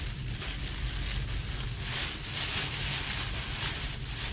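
Thin plastic bag rustling and crinkling as a loaf of bread is pulled out of it, in irregular crackles, loudest about two seconds in and again near the end, over a steady low background hum.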